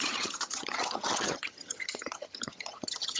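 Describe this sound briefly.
Close-miked eating sounds of two people biting and chewing fried chicken fingers and crinkle-cut fries: crisp crunches and wet chewing.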